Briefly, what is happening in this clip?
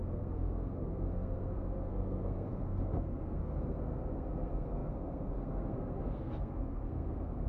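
Steady low road and engine drone of a car driving, heard from inside its cabin.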